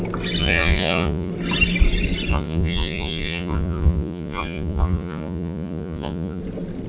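Gusty low rumble of wind and water on an open boat deck, over a steady low hum, with scattered light clicks and knocks.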